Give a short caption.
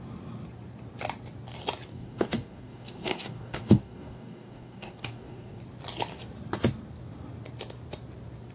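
Tarot cards being handled and laid down one after another, each card giving a sharp click or snap of cardstock, sometimes in quick clusters of two or three, at an uneven pace.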